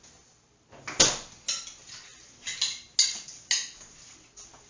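A utensil clinking against a glass bowl of cucumber fridge pickles as pieces are picked out: a run of about six sharp clinks, some with a brief glassy ring, the loudest about a second in.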